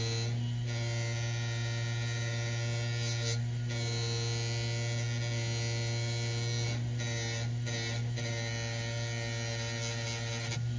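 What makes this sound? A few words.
bench grinder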